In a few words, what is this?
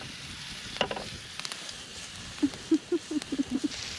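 frying bacon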